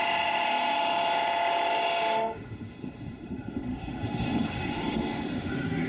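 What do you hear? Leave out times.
EMD F7 diesel locomotive's multi-note air horn blowing a long blast, a short one and another long one, over the steady rumble and clatter of freight car wheels rolling past on the rails. After the horn stops, the wheel noise carries on, with some high wheel squeal.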